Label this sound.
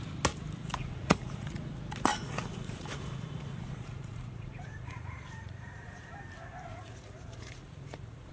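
wood fire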